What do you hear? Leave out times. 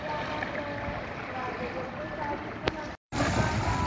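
Sea water splashing and wind on the microphone aboard a small boat, with people's voices.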